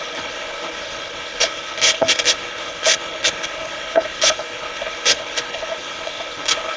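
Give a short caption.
Dive gear being handled and fastened: a few sharp clicks and clacks.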